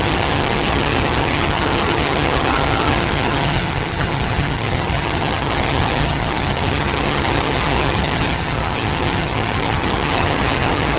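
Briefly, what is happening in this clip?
River water rushing over rocky rapids: a steady, full rush of white water.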